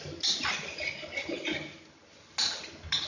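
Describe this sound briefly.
Stir-frying in a steel wok with a metal spatula.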